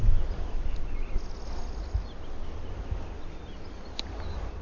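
Wind rumbling on the microphone by an open lake, easing after the first second, with scattered faint bird chirps and a short, fast high trill about one and a half seconds in. A single sharp click comes near the end.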